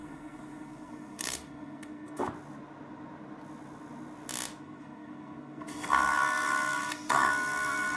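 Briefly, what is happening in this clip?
Grovers TIG (argon-arc) welder's arc: a few brief crackles as the arc is struck.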